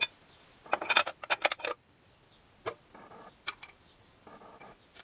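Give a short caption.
Light metallic clicks, clinks and rattles of a carburettor being handled and fitted onto a motorcycle engine by hand. They come in several short clusters with quiet gaps.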